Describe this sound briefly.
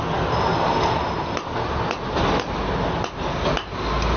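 Hand hammer striking a red-hot steel knife blade on a stake anvil.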